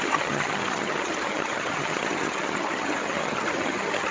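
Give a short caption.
Shallow creek water running over rocks, a steady rushing burble, with a few brief faint clicks along the way.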